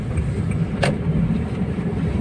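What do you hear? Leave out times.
Inside a moving car: steady engine and road rumble.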